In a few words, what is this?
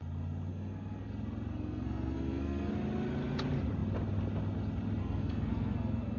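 car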